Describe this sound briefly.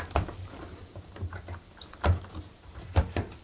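Rubber door seal of a front-loading washing machine being pressed and worked by hand onto the front panel's lip: irregular soft knocks, rubs and small clicks of rubber and fingers against the metal cabinet.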